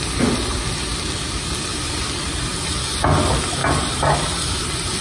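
Peeled beans sautéing in olive oil in a frying pan on a gas stove, a steady low sizzle. About three seconds in come three sharp knocks, the first the loudest.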